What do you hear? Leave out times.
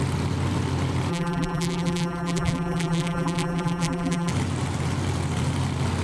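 Drag racing cars, a funny car and an altered, running loud and steady at the starting line.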